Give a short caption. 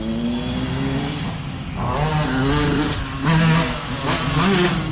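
Honda CR85R 85cc two-stroke single fitted with a new FMF exhaust, revving hard as it is ridden. The pitch climbs and drops sharply several times as the rider works the throttle and gears.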